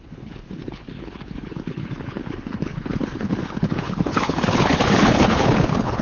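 A herd of horses stampeding: many rapid, irregular hoofbeats that swell louder to a peak about four and a half to five and a half seconds in, then ease slightly.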